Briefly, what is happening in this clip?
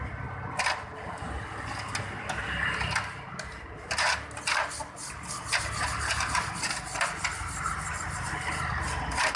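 A brush scrubbing a Honda Spacy 110 cylinder head in a metal tray of dirty liquid, with frequent sharp clicks and clinks of the metal part knocking against the tray, and liquid poured over the part from a bottle.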